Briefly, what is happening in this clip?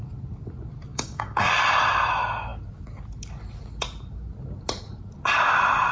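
A man sipping coffee.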